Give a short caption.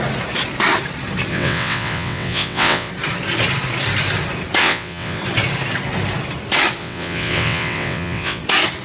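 ATM-320C automatic vertical packing machine running on popcorn.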